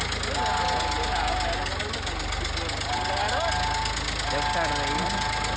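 Farmtrac Champion tractor's diesel engine running steadily at a low rumble while it pulls an empty trolley through loose sand.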